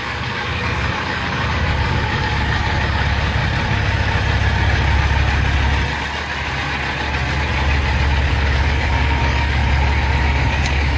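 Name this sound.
truck engine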